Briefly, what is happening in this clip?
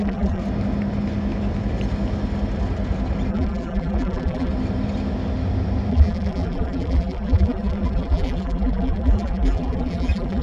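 Diesel engines of a pair of CN road-switcher locomotives running steadily in a rail yard: a low rumble with a constant hum.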